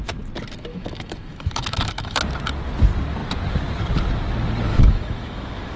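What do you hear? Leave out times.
A car door being opened from inside, with clicks and rattles of the handle and latch and rustling as someone climbs out.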